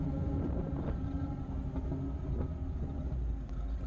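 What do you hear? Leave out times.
A Jeep driving slowly over an off-road trail: engine running under a heavy low rumble of wind on the microphone, with scattered knocks and rattles.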